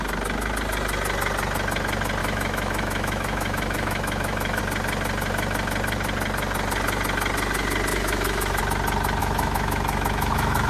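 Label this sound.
diesel engine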